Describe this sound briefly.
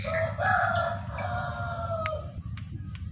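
Birds calling.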